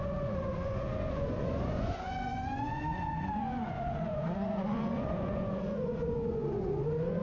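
Citroën C3 WRC rally car's turbocharged four-cylinder engine revving hard, its note climbing and dropping again and again as it works through the gears. Over it runs the louder high whine of an FPV drone's motors and propellers, wavering up and down in pitch.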